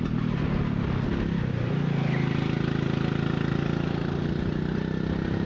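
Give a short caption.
Small single-cylinder rental go-kart engine at racing speed, heard from the driver's seat, its pitch dropping off and climbing again several times as the throttle is lifted for corners and reapplied.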